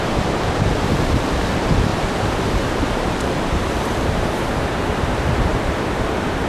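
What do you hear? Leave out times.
Sea surf washing continuously up a flat sandy beach.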